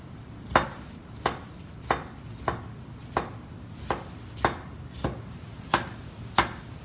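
Chef's knife slicing through cucumber quarters and knocking on a plastic cutting board. About ten steady, evenly spaced cuts, roughly one and a half a second, starting about half a second in.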